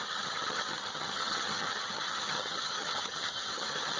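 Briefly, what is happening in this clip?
Black Cat Peach Tree Fountain, a ground fountain firework, spraying sparks with a steady hiss.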